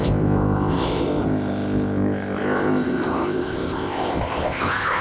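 A vehicle engine running at a steady pitch while driving, over a low rumble of wind and road noise.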